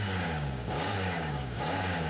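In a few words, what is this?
rally car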